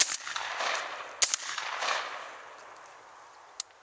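Two shots from a Savage 745 semi-automatic 12-gauge shotgun, about a second and a quarter apart. Each is followed by a long echo that fades over a couple of seconds.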